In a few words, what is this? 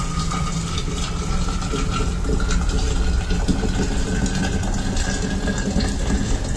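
pouring liquid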